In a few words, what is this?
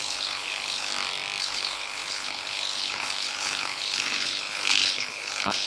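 hair clipper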